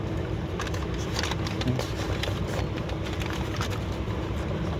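Scattered rustling and crackling handling noise, loudest between about one and four seconds in, over a steady low hum in a car's cabin.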